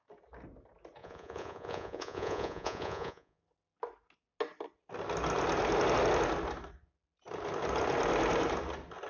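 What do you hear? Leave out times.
Sewing machine stitching fabric in stop-start runs.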